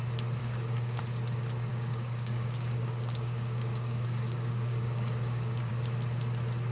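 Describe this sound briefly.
Battered pork pieces for guobaorou shallow-frying in hot oil, the oil sizzling steadily with many small crackles. A steady low hum runs underneath.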